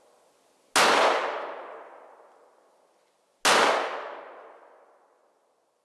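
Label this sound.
pistol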